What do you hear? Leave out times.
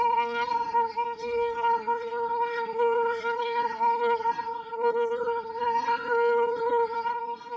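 Sentry 10V1T single-tone outdoor warning siren sounding a loud, steady tone that holds one pitch without rising or falling: the steady alert signal of a 3-minute siren test.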